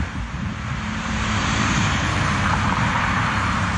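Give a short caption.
Road traffic passing on a town street: car and motorbike engines running, a steady loud traffic noise.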